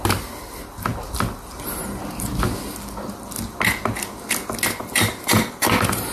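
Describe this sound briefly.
Knife tapping and scraping against a plastic cutting board while a raw chicken thigh is being deboned.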